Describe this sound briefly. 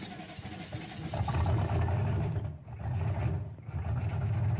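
GM 6.2-litre V8 diesel running on a cold start without its block heater, exhausting through a bed-mounted stack.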